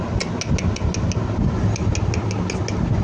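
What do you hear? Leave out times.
Kittens scrabbling and play-fighting in a plastic basket.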